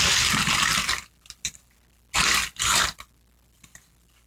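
Clear plastic packaging crinkling and rustling as it is handled, for about a second, then two short rustles around the middle.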